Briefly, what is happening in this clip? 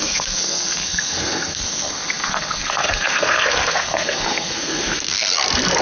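Creek water running steadily, with several short bursts of splashing as a hooked walleye is brought in through shallow water.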